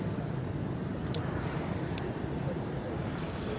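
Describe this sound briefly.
Steady road traffic noise from passing motor vehicles, with a few faint clicks.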